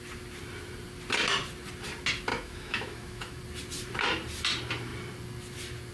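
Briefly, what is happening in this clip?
Steel pry bar clanking against the flywheel of a seized Buick 455 V8 as it is levered to rock the frozen crankshaft.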